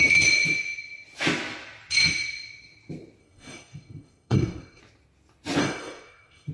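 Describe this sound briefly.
Ceramic tiles clinking against each other and knocking as they are handled.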